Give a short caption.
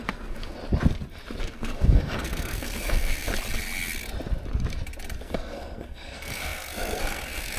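Mountain bike's rear freehub ticking in a fast buzz while it coasts, stopping in four short spells when the rider pedals. Under it, the bike knocks and rattles as it rolls over rocky dirt trail.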